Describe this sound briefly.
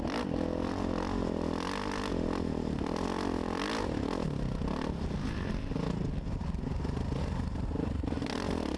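Kawasaki KX450F single-cylinder four-stroke dirt bike engine running under load on a trail ride, its revs rising and falling with the throttle. Frequent sharp clatters and knocks from the bike over rough ground are mixed in.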